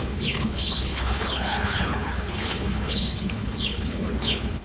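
Small birds chirping: short, high, falling chirps at irregular intervals, over a low steady hum that cuts off suddenly near the end.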